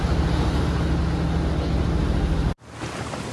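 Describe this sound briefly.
A boat's engine running with a steady low drone under wind on the microphone and the wash of water.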